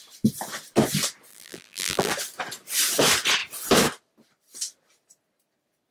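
A cardboard shipping box being lifted and handled, with a run of loud scraping and rubbing noises and a few bumps for about four seconds, then one short scrape.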